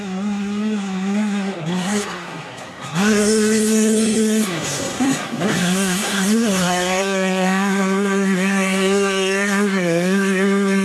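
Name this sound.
motorcycle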